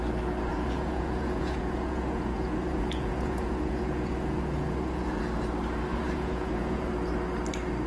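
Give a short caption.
A metal spoon clicking and scraping now and then against a small plastic yogurt cup while someone eats.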